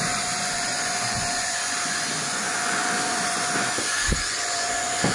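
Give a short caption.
Corded handheld vacuum cleaner running with a steady motor whine and rush of air.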